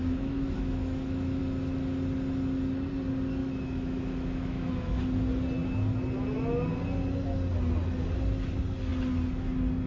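Excavator's diesel engine running steadily under load while the hydraulics work the bucket through pond mud, heard from inside the cab. A whine rises and falls about six and a half seconds in as the machine swings, and the engine gets slightly louder near the end.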